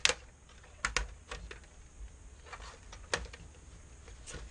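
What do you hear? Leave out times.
Plastic latches and the metal frame of an LG Philips LM201W01-SLA1 LCD panel clicking as they are pried apart by hand. There are about seven sharp, irregular clicks.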